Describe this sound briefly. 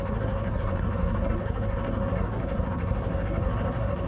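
Wood-Mizer LT15 sawmill's Kohler 17 hp diesel engine running steadily, with a constant whine over the low engine rumble.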